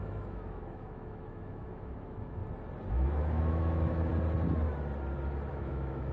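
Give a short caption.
Renault Koleos SUV engine pulling through soft sand.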